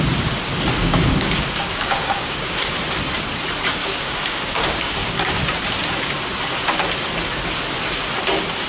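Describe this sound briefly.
Steady heavy rain with many sharp drop ticks.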